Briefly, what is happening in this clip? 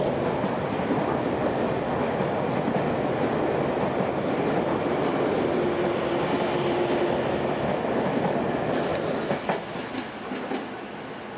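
A Tokyu 5050 series 4000 electric train pulling away from a platform. The whine of its inverter-driven traction motors climbs in pitch as it accelerates.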